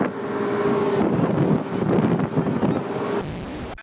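A boat's motor running with a steady whine, drowned in wind buffeting the microphone. It eases off somewhat near the end.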